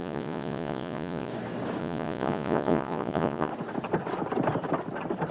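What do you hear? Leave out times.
Horse-drawn carriage and people on foot moving along a dirt road.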